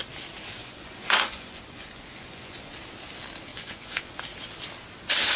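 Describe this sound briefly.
Handling noises on a workbench.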